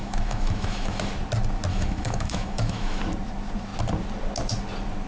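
Computer keyboard typing: a run of irregularly spaced keystrokes as an email is typed out.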